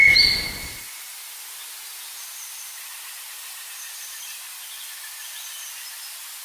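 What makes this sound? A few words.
bird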